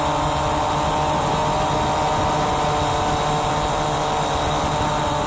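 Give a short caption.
Walkera Voyager 3 quadcopter's electric motors and propellers in flight, heard from on board.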